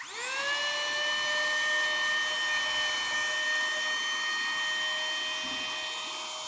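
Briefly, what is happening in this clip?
Mini handheld keyboard vacuum running with its brush attachment in the keys. Its motor whirs briefly and winds down with falling pitch.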